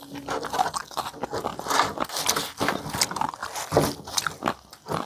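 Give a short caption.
Close-up eating sounds of crispy pata (deep-fried pork knuckle): chewing, biting and crunching of the crisp skin, with irregular clicks and crackles as fingers and a knife tear it apart.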